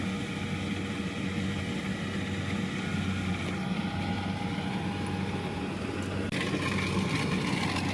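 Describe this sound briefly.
Kubota DC70 rice combine harvester running in the field: a steady diesel engine drone.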